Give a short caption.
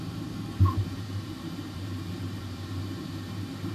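Flsun V400 delta 3D printer printing.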